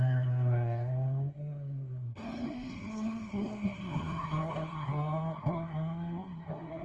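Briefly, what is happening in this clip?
Turbocharged Acura's four-cylinder engine revved hard and held up as the car spins donuts, pitch rising and falling again and again, with squealing tyres.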